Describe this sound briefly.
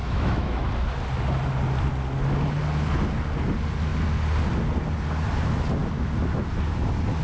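A motor launch's engine running steadily under way, with wind buffeting the microphone.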